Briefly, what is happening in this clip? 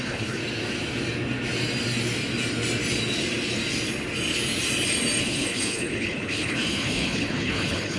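Double-stack intermodal freight cars rolling past, with steel wheels running on the rails under a steady high squeal.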